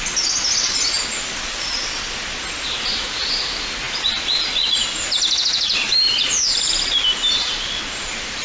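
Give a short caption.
Small birds singing, a dense run of high, quick chirps and trills overlapping one another over a faint steady hiss.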